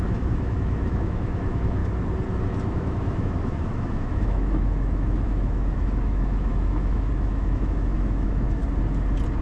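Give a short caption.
A car driving on the road: steady engine and tyre noise, with the engine's pitch shifting as the speed changes.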